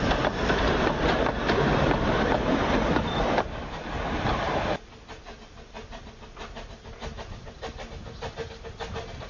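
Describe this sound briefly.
Narrow-gauge steam train, the 1866 locomotive Dolgoch hauling four-wheeled wooden carriages, running past.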